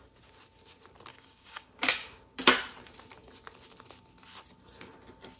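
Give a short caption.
Paper banknotes rustling as they are handled and sorted by hand, in a few short swishes.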